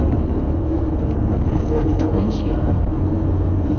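Steady low rumble of road and engine noise heard inside a car's cabin while it drives at highway speed.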